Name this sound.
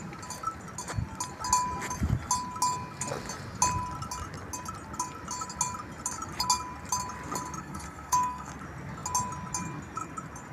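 sheep bell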